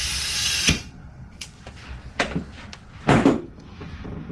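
Compressed-air blow nozzle hissing as it blows out a carburetor, cutting off sharply about a second in. Then a few knocks and clunks as the air hose and nozzle are handled, the loudest a double clunk near the end.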